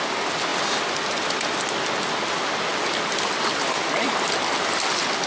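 Steady rush of a flowing river over shallows, with light splashing in the second half as a corgi wades into the water.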